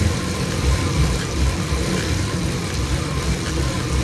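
Pedal-driven car alternator and bicycle drivetrain spinning at about 2,000 rpm, a steady whir with an uneven low rumble underneath, while the alternator charges the battery at 14.8 volts.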